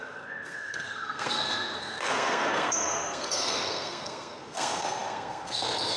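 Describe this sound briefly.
Doubles badminton play in a large echoing hall: a run of sudden hits and footfalls on the court, each fading into the hall's reverberation, with short high squeaking tones among them.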